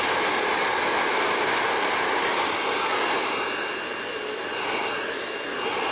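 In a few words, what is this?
hair dryer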